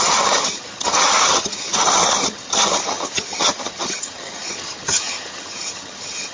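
Scratchy scraping against a clear container, in four bursts over about three seconds, then a few sharp clicks.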